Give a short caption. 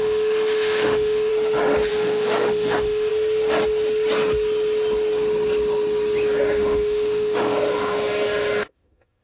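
Vacuum cleaner running with a steady motor whine, with scraping and clicking from the nozzle working over the truck's carpet.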